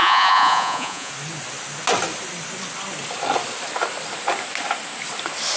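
A drink can being handled: a short breathy rush at the start, a sharp knock about two seconds in, then a few light clicks, over a faint steady high-pitched tone.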